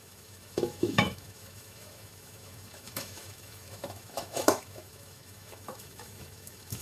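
A glass pan lid is set down on a frying pan with a clink and a few knocks about a second in. A few lighter knocks follow. Underneath, rice in tomato sauce sizzles softly as it cooks.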